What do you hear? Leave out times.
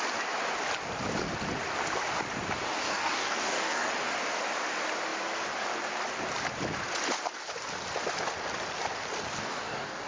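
Small waves breaking and washing over a shallow sandy shore in a steady rush of surf.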